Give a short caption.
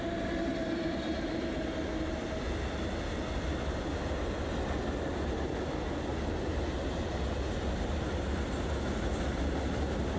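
Freight train of covered hopper wagons, hauled by an electric locomotive, passing close by.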